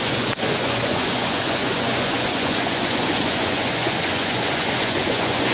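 Waterfall pouring into a rocky gorge: a steady, loud rush of falling water, with a brief dropout about half a second in.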